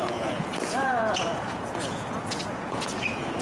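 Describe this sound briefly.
Tennis rally.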